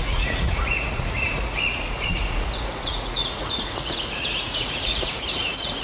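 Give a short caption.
Woodland songbirds chirping and trilling, with calls overlapping throughout.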